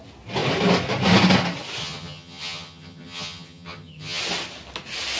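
Rough scraping or rubbing strokes, uneven and roughly one a second, the longest and loudest about a second in.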